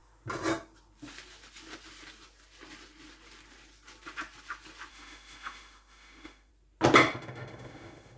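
Dishwashing by hand: a soapy sponge scrubbing a glass jar in a stainless-steel sink, with small scattered knocks and clinks of glassware and a louder clatter about six and a half seconds in.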